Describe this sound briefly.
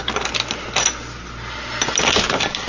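A metal doorknob being handled and an interior door's latch clicking as the door is opened, heard as a string of separate light clicks and knocks.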